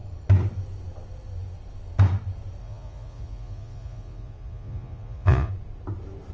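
A large curved blade chopping down onto a wooden cutting board through fish, three sharp chops a second or more apart, then a few lighter knocks and some scraping near the end.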